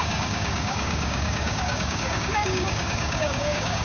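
Volkswagen Kombi van's engine idling steadily, with faint chatter of voices over it.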